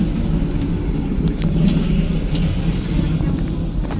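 Running noise heard from the passenger cabin of a moving public-transport vehicle: a steady low rumble with a few faint clicks.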